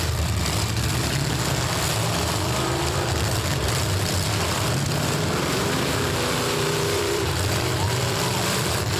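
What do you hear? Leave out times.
V6 and V8 demolition derby car engines running loud and steady, revving up and down in several pitch glides.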